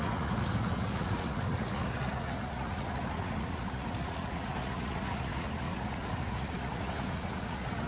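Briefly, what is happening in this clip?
Yamaha 300 outboard motor running under way with a steady low drone, over the rush of churned water from the wake and wind on the microphone.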